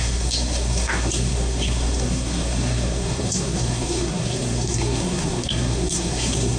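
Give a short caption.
People chewing sushi, with many small, scattered mouth clicks and smacks, over a steady low hum.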